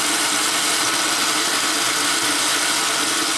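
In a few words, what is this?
water tap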